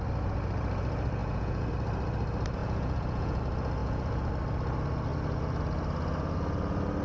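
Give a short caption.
2021 Harley-Davidson Sport Glide's Milwaukee-Eight 107 V-twin running under way.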